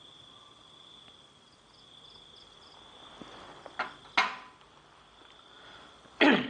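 Crickets trilling steadily in one high continuous tone. Two sharp clicks come about four seconds in, and a louder, short rushing noise falling in pitch comes near the end.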